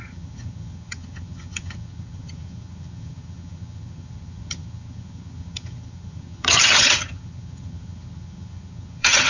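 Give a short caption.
Sharp plastic clicks and snaps, scattered and uneven, from the housing clips of a Samsung Galaxy A32 (SM-A325F) snapping into place as the frame and back cover are pressed together by hand around the edges.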